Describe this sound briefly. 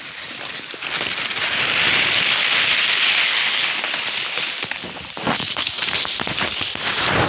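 Dry leaves, twigs and brush rustling and crackling as a hand pushes through undergrowth to pick up a shot bird.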